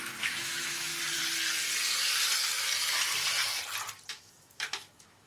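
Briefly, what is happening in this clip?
Tiny electric propeller motors of a 12 cm remote-control toy submarine whirring as it churns through bathtub water.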